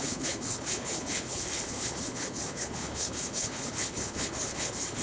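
2B graphite pencil shading on 200 g drawing paper: a soft scratching rub in short, even strokes, about five a second.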